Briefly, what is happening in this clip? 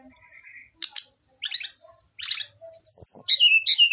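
Brown-chested jungle flycatcher (sikatan rimba dada coklat) calling.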